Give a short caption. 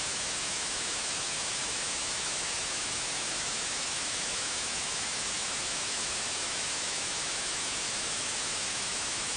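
Steady, unchanging hiss of television static, the white noise of an untuned analogue TV showing snow.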